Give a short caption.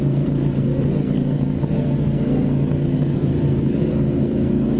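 Super Street race car's engine at racing speed, heard from inside the cockpit, very loud. The revs climb and fall again and again as the car accelerates and lifts through the laps.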